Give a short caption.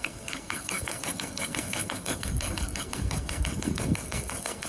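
Hand-held pepper grinder being twisted over a plate.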